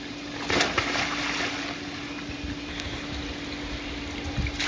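A steady low mechanical hum under a low wind rumble on the microphone, broken by a brief rush of noise about a second in and another near the end.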